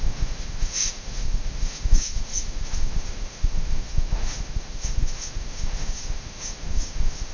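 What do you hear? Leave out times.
Brush bristles stroking and dabbing liquid glaze onto a bisque-fired clay cup, in a run of short, irregular strokes.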